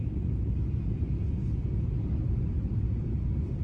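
Steady low rumble inside a Shinkansen bullet train carriage running at speed.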